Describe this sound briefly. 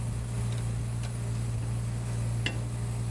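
Diesel engine running at a steady idle, with a few faint metal clicks as the spray bar's fold-down material drops are handled.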